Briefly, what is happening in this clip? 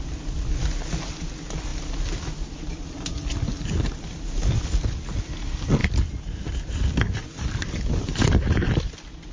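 Leaves and banana-leaf wrappings rustling and scraping, with irregular knocks against branches, as someone climbs a tree. A steady low hum runs underneath.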